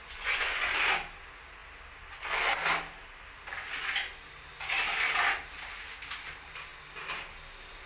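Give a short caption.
Steel trowel scraping wet cement mortar.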